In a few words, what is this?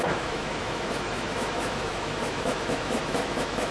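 pencil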